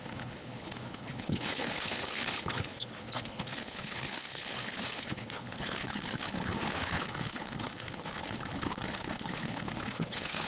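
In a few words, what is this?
circuit board scrubbing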